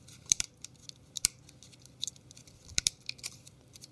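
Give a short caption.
Plastic battery cover of a Samsung Galaxy Ace S5830 being pressed on around its edges, its clips snapping into place in many small, irregular clicks.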